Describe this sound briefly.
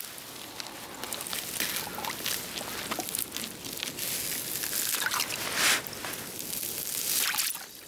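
A hand working on wet thin ice: irregular bursts of sloshing surface water and crunching, crackling ice.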